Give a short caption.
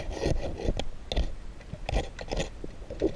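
Hand scraper working underwater on a fouled propeller shaft, many sharp clicks and scraping strokes heard muffled through water.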